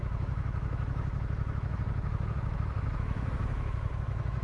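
Adventure motorcycle's engine running steadily at low speed, heard from the bike itself as a constant low rumble.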